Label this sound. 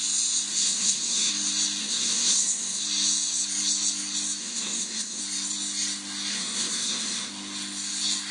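heat gun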